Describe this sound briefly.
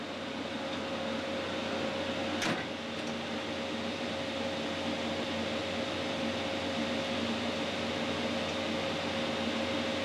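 Rhaetian Railway Ge 6/6 I 'Krokodil' electric locomotive standing with its electrical equipment and cooling blowers humming steadily.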